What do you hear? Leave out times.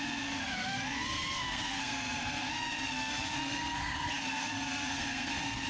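Small drone's electric motors and propellers whining steadily.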